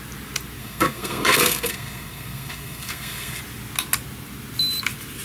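Handling noise from a cordless drill being moved and set down: a few sharp clicks and knocks, with one louder rustling clatter about one and a half seconds in. A short high beep comes near the end, from an infrared thermometer.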